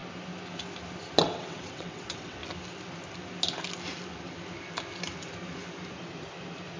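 Oiled spinach dough squished and kneaded by hand in a stainless steel bowl, with several sharp knocks against the bowl, the loudest about a second in.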